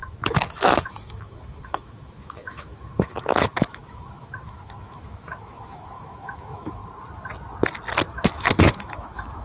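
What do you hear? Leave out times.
Block-heeled boots stepping and shifting on grit on a road surface.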